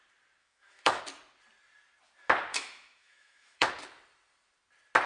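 Rubber medicine ball thrown repeatedly against a wall: five sharp thuds at an even pace, about one every second and a half, each followed closely by a softer knock.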